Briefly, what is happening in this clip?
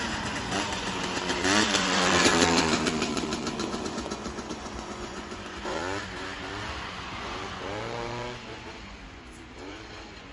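Piaggio Zip scooter with a swapped-in 125cc Gilera Runner engine, ridden past under heavy throttle work: the engine pitch rises and falls over and over as it revs up and backs off.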